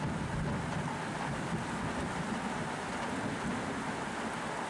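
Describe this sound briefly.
Heavy tropical rain falling steadily in a thunderstorm.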